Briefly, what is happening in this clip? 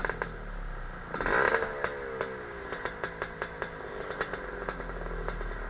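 Lambretta scooter's Casa Performance SSR265 two-stroke engine idling faintly in stopped traffic.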